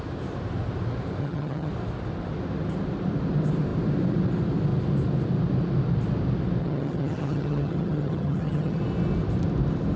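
Automatic tunnel car wash heard from inside the car: a steady rushing roar of the wash equipment, growing louder about three seconds in.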